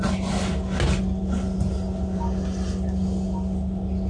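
A painting turntable being stopped after a spin: one sharp knock about a second in, over faint room tone with a steady low hum.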